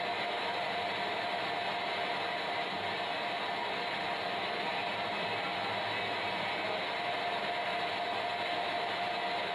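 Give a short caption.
Steady FM radio hiss from a Unitra T7010 tuner through a loudspeaker, with a faint steady whistle running through it. No station is tuned in while the FM band is being realigned.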